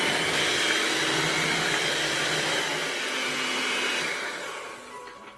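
Black+Decker electric hand mixer running, its wire beaters whisking thin cassava batter in a stainless steel pot. The motor whines up at the start, runs steadily, then dies away about four and a half seconds in.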